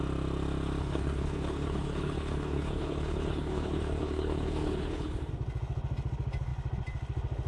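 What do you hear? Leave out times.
Motorcycle engine running steadily while riding.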